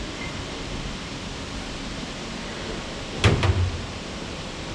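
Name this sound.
shop press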